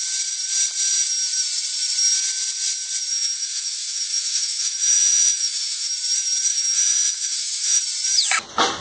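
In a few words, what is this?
angle grinder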